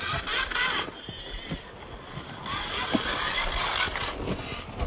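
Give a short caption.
Axial Capra 1.9 RC trail buggy crawling over rough ground: its geared drivetrain running, with scattered crackles of tyres and chassis on rocks and leaves.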